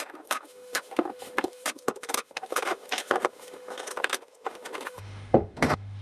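Woodworking clamps being taken off a glued-up board: a quick run of clicks, rattles and knocks as metal bar clamps are loosened and plastic spring clamps released and set down. Two louder knocks come a little before the end.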